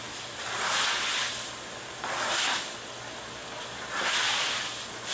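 A whole tuna being washed down on a wet floor: about four short swishing, splashing bursts, a couple of seconds apart, over a steady low hum.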